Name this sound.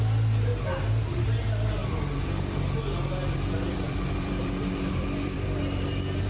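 motorcycle engine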